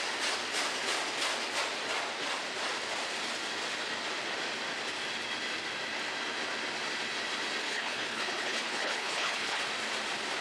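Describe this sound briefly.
Freight train hopper cars rolling past: a steady noise of steel wheels on rail.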